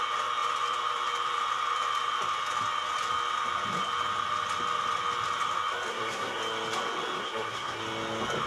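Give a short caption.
CNC-converted mini mill running a drilling program.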